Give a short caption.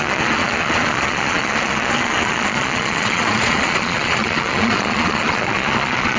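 A steady, unbroken rush of running water, with a faint low hum beneath it.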